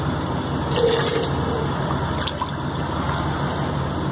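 Steady watery rushing from water in an electric rice cooker pot, just added to the fried masala for pulav, with a few faint clicks.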